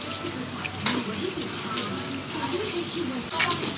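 Voices of other people talking in a busy open-air eatery, over a steady high hiss of background noise, with a couple of light clinks, one about a second in and one near the end.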